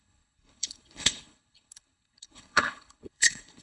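Metal parts of an AR-15 bolt carrier group clicking and clinking as it is taken apart by hand: a few separate sharp clicks, the loudest about a second in.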